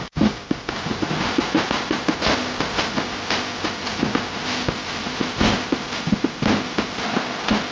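Soft scraping with irregular light clicks and taps as a plastic scraper and a metal palette knife smooth whipped cream on a cake sitting on a glass-topped turntable.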